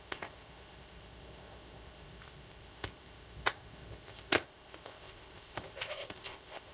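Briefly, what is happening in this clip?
Milky slime made from glue, lotion and borax activator being scooped, poked and squeezed by hand, giving irregular sticky clicks and pops, some sharp and loud.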